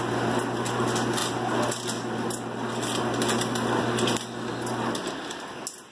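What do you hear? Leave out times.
Coins clinking, picked one by one from a pile on the countertop and dropped into an aluminium foil boat floating in water, in many small irregular clicks.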